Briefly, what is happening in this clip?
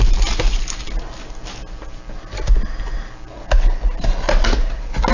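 A 2021 Topps Holiday Mega Box of baseball cards being torn open by hand: irregular tearing and crinkling of cardboard and wrapping, with handling scrapes and rustles.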